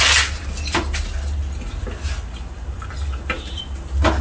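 A few short knocks and scrapes as a hanging goat carcass is skinned by hand, over a low steady hum.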